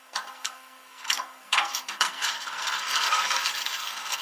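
Tow-truck tie-down chain and hooks clinking against metal. There are a few sharp separate clicks at first, then a longer, denser rattle about halfway through.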